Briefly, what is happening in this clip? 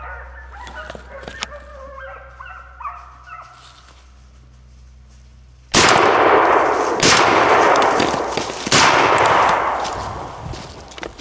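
Hunting hounds baying.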